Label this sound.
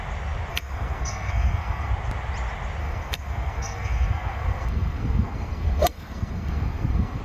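golf shot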